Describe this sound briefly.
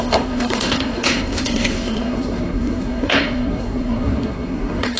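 Unboxing and handling noises of a small plastic door/window entry alarm.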